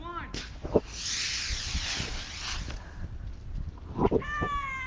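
Water rocket launching: a sudden hiss of pressurised water and air jetting from the nozzle, lasting about two and a half seconds, with a sharp click about a second in.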